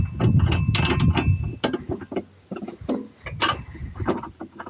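Irregular metallic clicks and clinks of bolts against the steel toolbox bracket as they are started by hand, uneven in spacing rather than a steady ratchet rhythm.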